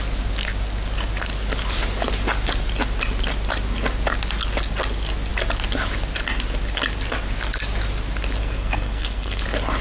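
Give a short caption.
A person chewing a bite of quesadilla close to the microphone: quiet, with many small wet mouth clicks through the whole stretch.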